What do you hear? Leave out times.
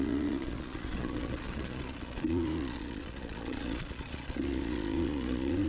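Dirt bike engine revving up and down constantly as the throttle is worked on a rocky singletrack, with clatter from the bike over the rocks.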